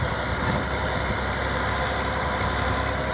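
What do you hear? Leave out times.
Vintage crawler bulldozer's diesel engine running steadily as the machine pushes soil with its blade.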